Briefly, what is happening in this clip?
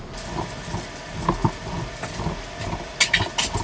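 A drinking glass pressed again and again through rolled dough onto a wooden cutting board, giving a scatter of light taps and knocks, over a steady mechanical hum.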